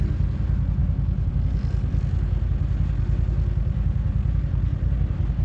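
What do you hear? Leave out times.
ATV engine running steadily, its sound sitting mostly in the deep range.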